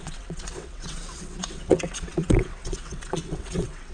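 Eating sounds: wet chewing and lip-smacking on fish head and curry rice, with fingers squishing rice on steel plates, as a run of irregular small clicks and a couple of dull knocks about halfway through.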